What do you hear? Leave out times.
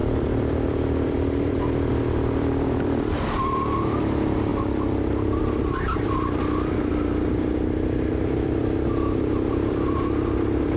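Sodi RX8 kart's 390 cc four-stroke engine running hard on a lap, its pitch rising and falling a little with the throttle. A higher squeal comes and goes several times, the tyres sliding through corners.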